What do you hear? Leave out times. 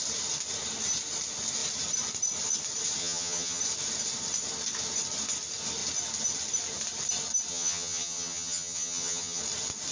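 Shielded metal arc (stick) welding overhead on a steel girder in the 4G position. The electrode's arc crackles and sizzles steadily.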